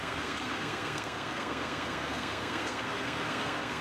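A wheeled tractor's diesel engine running steadily under load as its front blade pushes and levels soil.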